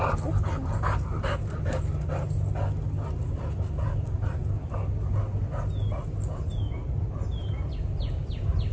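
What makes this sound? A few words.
dog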